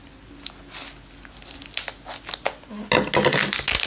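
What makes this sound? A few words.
plastic packaging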